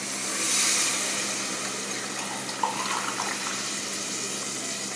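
Water poured from a glass into an aluminium pressure cooker of simmering rajma curry, splashing loudest about a second in, then settling to a steady hiss.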